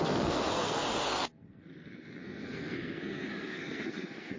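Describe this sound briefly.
Jet of flame from a cylinder packed with burning matches, giving a dense rushing hiss.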